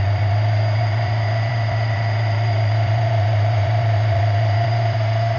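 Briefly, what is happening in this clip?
Engine of an open-wheel formula racing car heard from its onboard camera at speed.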